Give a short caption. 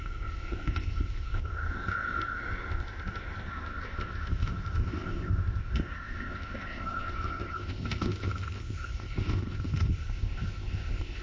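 A bike or motorcycle riding over a bumpy dirt track, with a steady high whine, a low wind rumble on the microphone and scattered knocks from the rough ground.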